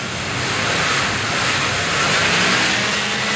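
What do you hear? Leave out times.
Car engine running as a faint steady drone under a steady wash of noise.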